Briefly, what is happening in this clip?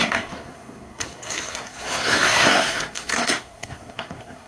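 Plastic K'nex rods and connectors clicking as they are snapped together, with pieces tapped and set down on a wooden tabletop. The clicks come irregularly.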